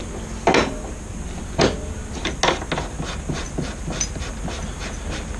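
MIG torch connector being pushed onto the wire feeder's front socket and handled: two sharp clicks about a second apart, a fainter one just after, then light ticks and rubbing.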